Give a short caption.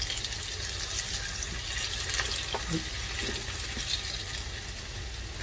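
Hot chili oil, fresh from frying the chilies, sizzling and crackling faintly as it bubbles in a glass measuring cup, with a wooden spoon stirring it.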